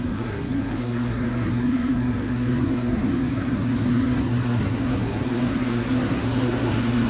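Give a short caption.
Suzuki Vitara 4x4 wading through a river ford at a steady low engine speed, its engine hum growing louder as it approaches.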